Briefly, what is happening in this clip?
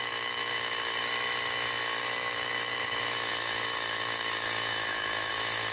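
Makita DHR243 18V cordless rotary hammer drilling a 14 mm hole into concrete with an SDS-plus bit, running steadily under load.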